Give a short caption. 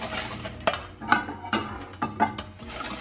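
Wire whisk scraping and clinking against a stainless steel bowl in quick, continuous strokes, stirring melted butter and sugar together.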